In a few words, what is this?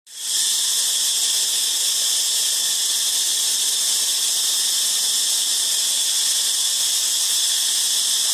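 insects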